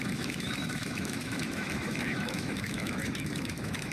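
Falcon Heavy's 27 Merlin rocket engines firing just after liftoff: a loud, steady deep rumble with a dense crackle.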